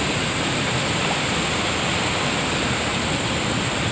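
Steady outdoor creek-side ambience: a constant, even hiss with no distinct events.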